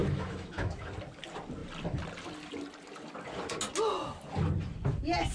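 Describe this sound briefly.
Excited voices with a few sharp knocks as a fish is swung aboard and dropped onto the lid of a plastic cooler.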